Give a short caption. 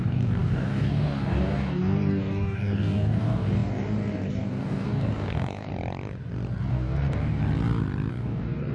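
Several small pit bike engines revving up and down together as the bikes ride laps of a dirt track, their pitches overlapping and rising and falling continuously.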